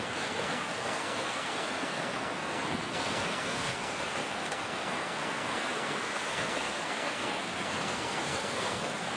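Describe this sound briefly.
Sea surf: small waves breaking and washing up onto a beach, a steady hiss with no pauses.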